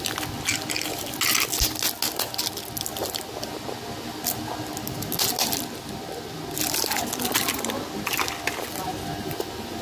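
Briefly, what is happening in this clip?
Cellophane candy wrappers crinkling and rustling in the hands, with clicks and knocks of small plastic candies and toys being handled.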